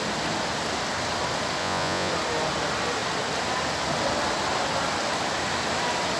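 Steady, even rushing noise of an oncoming rainstorm, with no gusts, breaks or single strikes.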